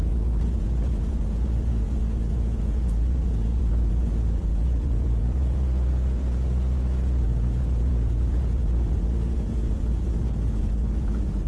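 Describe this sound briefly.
Mitsubishi L300 pickup's engine running steadily under way, heard from inside the cab as a low drone with road noise.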